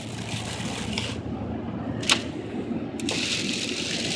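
Inside a car driving on a wet highway in the rain: a steady hiss of tyres on the wet road and rain on the car. The high part of the hiss drops out for a couple of seconds in the middle, with one sharp click, then comes back stronger.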